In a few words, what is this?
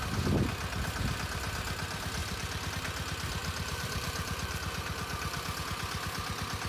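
tractor engine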